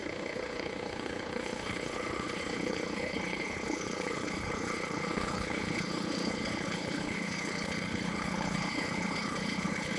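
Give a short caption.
Block surfacing machine running, its rotating cutter head taking a cut across the deck of a Toyota 3VZ engine block: a steady machine hum with several steady tones.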